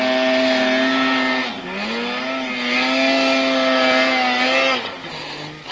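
Snowmobile engine running at high revs with a steady pitch. It dips briefly about one and a half seconds in, climbs back up, then drops to a lower, quieter steady pitch about four and a half seconds in.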